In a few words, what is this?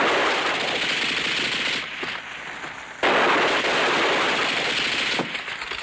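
machine gun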